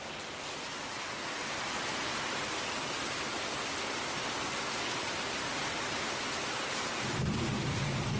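Heavy rain falling steadily, a continuous hiss. About seven and a half seconds in, a low, uneven rumble of thunder comes in over it.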